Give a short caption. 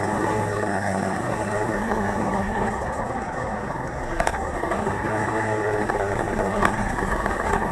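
Motorcycle engine running on the move, its pitch holding steady for stretches and dipping and rising again several times as the rider eases off and speeds up, over a steady rush of wind and road noise.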